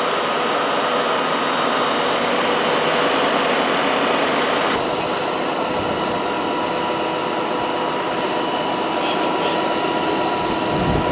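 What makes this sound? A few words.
fire engine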